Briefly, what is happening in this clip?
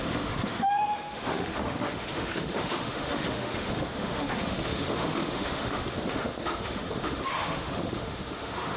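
Heritage train carriage running along the rails.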